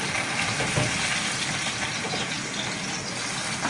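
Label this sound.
frying food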